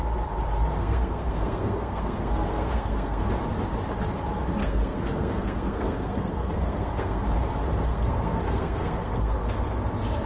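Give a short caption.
Steady low rumble of a moving Indian Railways ICF air-conditioned passenger coach heard from inside, its wheels running on the rails.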